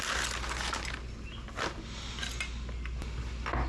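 Plastic packaging rustling and crinkling as it is cut open and handled, with light clicks and clinks of parts and tools on a workbench. A sharper knock comes near the end.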